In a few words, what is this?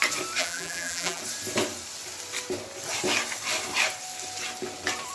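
spatula stirring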